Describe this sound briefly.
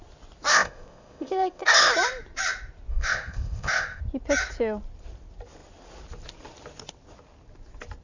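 A crow giving a string of short, varied calls and caws at close range.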